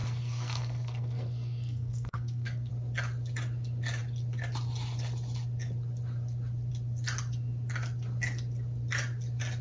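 Soft, irregular clicks and rustles of thread being wound and tied on a small wooden popsicle-stick pulley, over a steady low hum.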